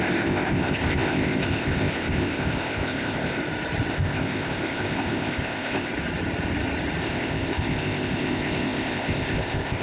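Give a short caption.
Heavy-haulage diesel engine running steadily with a low hum.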